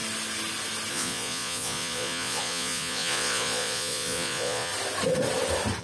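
Water running from a tap into a sink, turned off abruptly near the end, with a louder knock just before it stops.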